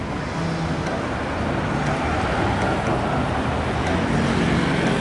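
Street traffic: a car passing on the road, its tyre and engine noise swelling about two seconds in and loudest near the end.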